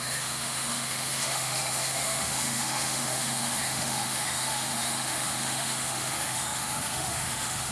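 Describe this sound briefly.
Small engine of a walk-behind power weeder with a ridger attachment, running steadily under load as it pulls through the soil.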